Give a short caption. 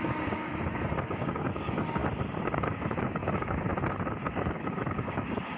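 Passenger train running at speed, heard from an open coach door or window: a steady, loud rush of wheel and rail noise with wind buffeting the microphone.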